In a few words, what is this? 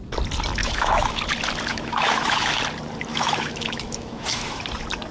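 wading footsteps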